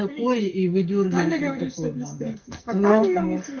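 Only speech: people talking at a table in a small room, quieter than the talk around it.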